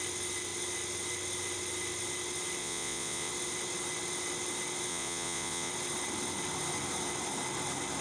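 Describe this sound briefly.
Small electric motor of a Lego Technic 8258 crane truck running steadily through its plastic gear train as it moves the crane boom, a constant whine.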